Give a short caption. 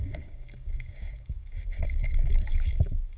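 Underwater sound of a diver scrubbing algae off a boat's hull: a constant low rumble with small knocks as the scrubber works against the hull.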